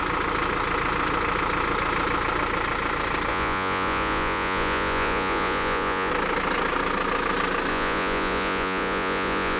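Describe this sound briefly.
Zetor Forterra HD 150 tractor's diesel engine idling steadily.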